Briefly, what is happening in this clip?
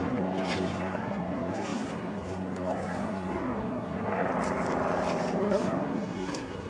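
Small light helicopter flying low overhead.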